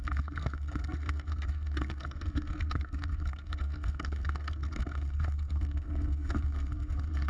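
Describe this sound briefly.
Mountain bike riding fast down a dirt trail: a steady, loud low rumble of wind on the action camera's microphone, with tyre noise on the gravel and rattle from the bike.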